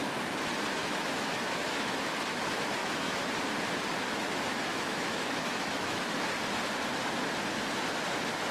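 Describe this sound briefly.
Waterfall rushing steadily: a dense, even sound of falling and churning water with no breaks.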